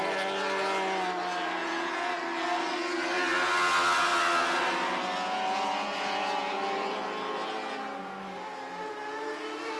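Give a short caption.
Lightning sprint cars with motorcycle engines racing on a dirt oval. Several engine notes rise and fall as the cars accelerate down the straights and lift through the turns.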